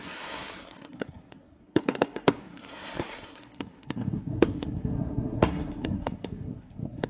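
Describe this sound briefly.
Fireworks display: sharp bangs of aerial shells bursting.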